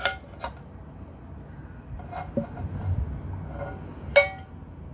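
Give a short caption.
A metal camping pot clinking and knocking against the inside of a Fire Maple camping wok as the two are nested and handled.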